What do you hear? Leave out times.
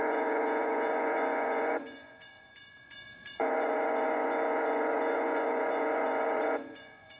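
Freight locomotive's multi-chime air horn sounding the grade-crossing signal: long, long, short, long, with the pattern repeating.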